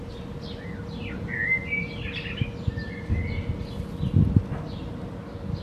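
Birds chirping in the background, with a quick run of short gliding notes about one and a half seconds in and scattered chirps after. A faint steady tone runs underneath.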